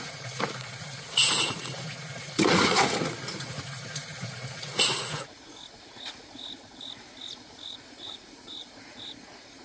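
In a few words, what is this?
shovel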